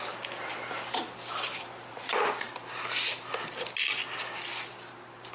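Thin metal tyre levers clinking and scraping against an electric scooter wheel rim as a stiff tyre bead is pried over it. There is a handful of sharp metal clicks, the loudest a little over two seconds in.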